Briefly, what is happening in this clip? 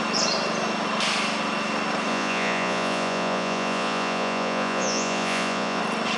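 Outdoor ambience.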